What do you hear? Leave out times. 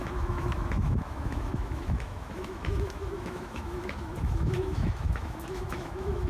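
Footsteps on a concrete ramp, a toddler's and an adult's, as short irregular taps.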